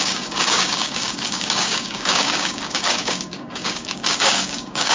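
Clear plastic packaging bag crinkling and rustling irregularly as it is handled and pulled open.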